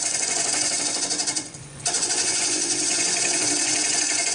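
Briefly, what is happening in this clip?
Hollowing cutter scraping the inside of a spinning wooden hollow form on a lathe, played back sped up, which turns it into a rapid, high rattling chatter.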